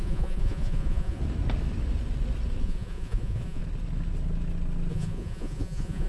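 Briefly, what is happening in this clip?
Car engine and road noise heard from inside the cabin as the car drives on, the engine's pitch rising and falling as it speeds up and slows.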